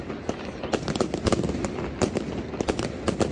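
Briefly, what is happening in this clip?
Night mascletà fireworks.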